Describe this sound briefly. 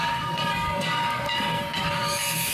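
Steam locomotive bell ringing steadily on Little River Railroad #1, a Vulcan Iron Works 0-4-0T tank engine, as it runs slowly, over a low rumble from the train.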